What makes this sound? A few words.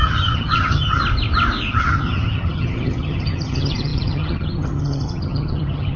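crow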